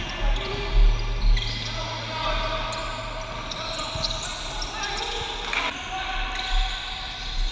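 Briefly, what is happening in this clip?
Futsal ball kicked and bouncing on a hard indoor court, a scatter of sharp thuds, over players and spectators shouting in the sports hall.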